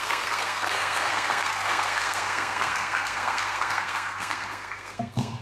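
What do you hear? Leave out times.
Audience applauding.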